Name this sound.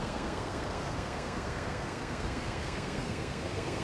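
surf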